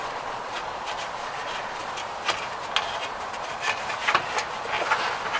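Cloth wiping and rubbing over the pump head and housing of a small air compressor, with soft scrapes and small ticks at irregular intervals. The compressor is not running.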